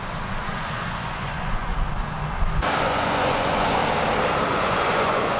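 New Holland CR10.90 combine harvesters running in a canola field: first a deep, uneven engine rumble of combines moving close by. About halfway it changes abruptly to a steady hiss with a faint hum as a combine harvests.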